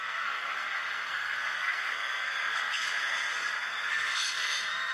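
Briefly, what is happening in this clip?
A LokSound v4 DCC sound decoder in an HO-scale SD45T-2 model locomotive plays its diesel engine sound through the small onboard speaker, a steady drone with a faint hiss.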